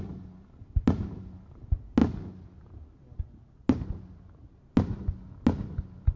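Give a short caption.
Aerial firework shells bursting. A few lighter thumps come first.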